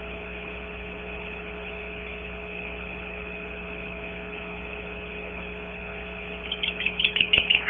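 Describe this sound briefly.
Steady electrical hum from the nest-cam's audio feed.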